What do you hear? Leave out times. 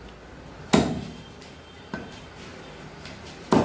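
Heavy butcher's cleaver chopping raw chicken on a round wooden chopping block: sharp, loud thuds at an irregular pace, often in quick pairs, with short pauses between pieces.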